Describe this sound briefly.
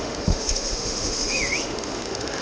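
Rushing water of river rapids.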